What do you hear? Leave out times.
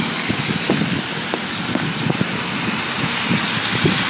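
Car driving by on a snow-covered street, its tyres hissing on the snow, the hiss slowly growing louder.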